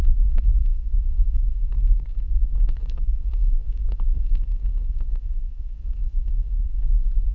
Utena, Lithuania, dried hops
winter. mild wind. contact mics on a wild dried hops
4 February 2019